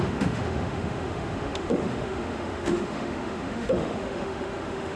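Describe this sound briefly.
Okuma Impact LU25 CNC lathe running its spindle with a workpiece in the chuck: a steady loud whir with a low hum and a few thin high tones.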